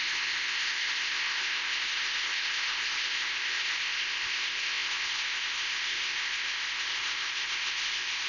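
Countertop blender running loudly and steadily, blending chopped peaches and mangoes with coconut milk into a shake.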